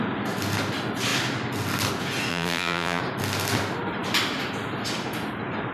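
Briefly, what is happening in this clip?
Stick (arc) welding on a sheet-metal showcase frame: the arc crackles and pops in short, irregular bursts.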